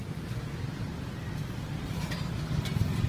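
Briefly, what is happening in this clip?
A steady low rumble.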